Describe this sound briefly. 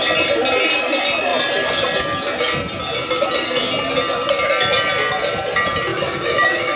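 Many bells on a moving flock of sheep, ringing and clanking together continuously.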